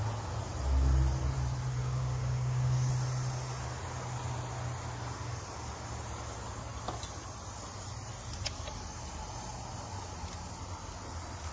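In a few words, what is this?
engine hum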